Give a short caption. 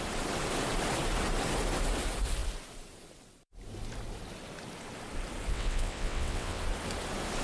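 Seawater rushing and splashing over the hull-mounted Intova Sport HD camera of a one-man outrigger canoe as the bow drives through the waves, rising and falling in long surges, with wind rumbling on the microphone.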